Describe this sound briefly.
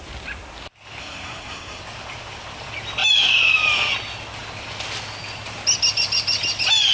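Songbirds calling outdoors.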